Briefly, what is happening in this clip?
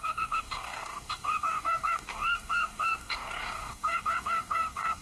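Cockatiel beatboxing.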